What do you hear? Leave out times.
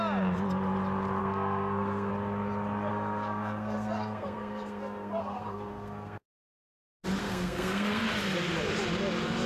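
A rally car's engine revving hard.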